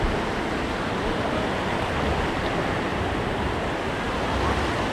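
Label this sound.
waves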